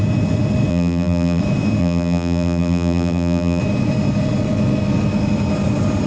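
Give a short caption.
A helicopter in flight heard from inside its cabin: a loud, steady drone of rotor and engine with a few thin, steady whines above it.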